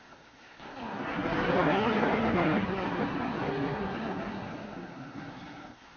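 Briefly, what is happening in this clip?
A sea wave breaking against rocks.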